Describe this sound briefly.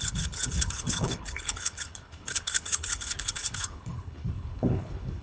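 Pet Dumbo rat drinking water.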